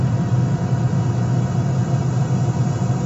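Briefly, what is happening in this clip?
A loud, steady engine-like mechanical drone.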